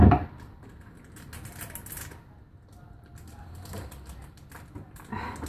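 Irregular light taps and clicks of things being handled in a kitchen, with a louder knock right at the start.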